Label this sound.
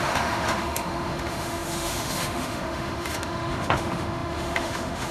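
printer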